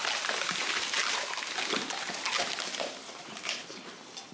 Sound effects > Human sounds and actions
30 people standing around a microphone eating an apple